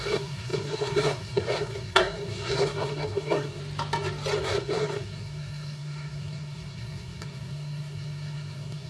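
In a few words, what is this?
frying food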